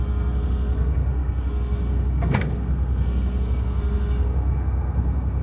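International DT466 7.6-litre inline-six diesel engine running steadily, with a faint steady whine over it. One sharp click comes about two seconds in.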